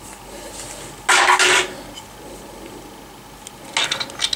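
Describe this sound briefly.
Small metal tools and parts clicking and clinking on a workbench during soldering repair work on a circuit board.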